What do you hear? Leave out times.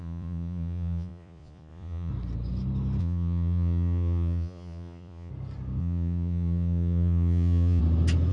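Semi-truck diesel engine heard from inside the cab, pulling away and accelerating through the gears.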